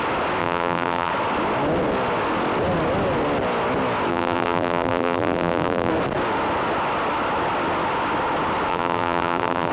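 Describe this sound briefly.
Suzuki motocross bike's engine revving up and falling back again and again as it is ridden hard around a dirt track, heard from the rider's helmet with a steady rush of wind noise. The recording is loud throughout, held at full level.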